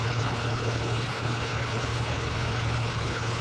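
Steady low machine hum, even and unbroken, with a faint higher steady tone over a background hiss.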